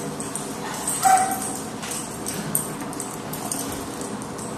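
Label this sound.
dog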